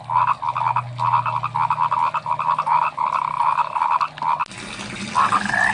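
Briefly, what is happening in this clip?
A chorus of frogs croaking, many calls repeating and overlapping without a break.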